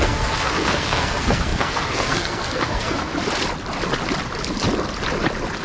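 Feet splashing as people wade through ankle-deep sea water, with wind rumbling on the microphone.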